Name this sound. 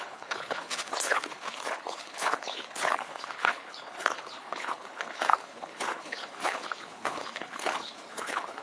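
footsteps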